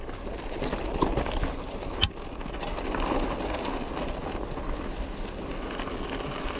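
Narrow cross-country mountain-bike tyres rolling over pea gravel, a steady crunching hiss, with one sharp knock from the bike about two seconds in.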